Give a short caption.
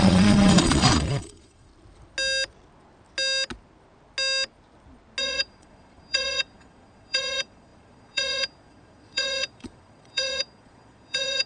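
Quadcopter's electric motors and propellers buzzing steadily from on board.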